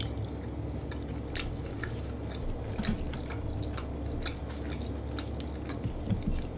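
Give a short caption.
Close-up mukbang eating sounds: chewing and biting with wet mouth clicks and the odd clink of cutlery or dishes, over a steady low hum.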